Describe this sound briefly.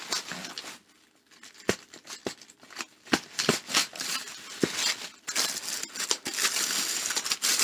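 Plastic packaging crinkling and crackling as hands pull apart a poly mailer, plastic bag and bubble wrap.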